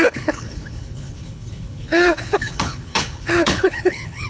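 Dishes clattering and knocking in a kitchen sink during washing up, with several short wordless voice sounds between the knocks.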